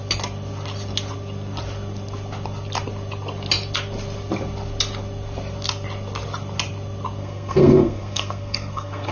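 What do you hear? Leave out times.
Scattered clinks of a spoon and dishes during a meal.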